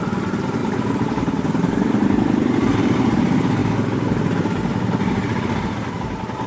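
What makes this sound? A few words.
motorcycle engine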